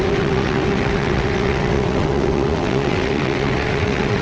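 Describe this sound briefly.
Kawasaki Ninja ZX-10R's inline-four engine pulling steadily at highway speed, its pitch rising slowly as the bike gains speed, under heavy wind noise on the microphone.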